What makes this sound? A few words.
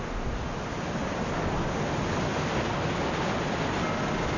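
ocean waves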